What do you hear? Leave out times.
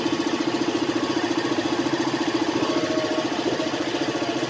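A motor running steadily, giving an even hum with a fast regular pulse.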